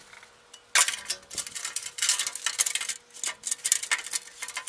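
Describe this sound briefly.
A cloth rag scrubbing and wiping over a wet steel fender panel to dry it, in irregular scuffing strokes, with a few knocks as the panel is shifted and handled.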